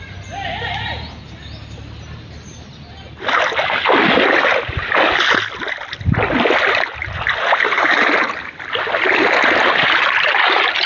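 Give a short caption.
Pond water sloshing and splashing as people wade through it waist-deep, in irregular surges.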